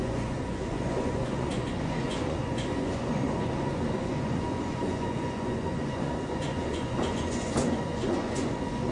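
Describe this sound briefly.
1972 KONE ASEA Graham inclined elevator travelling along its inclined track.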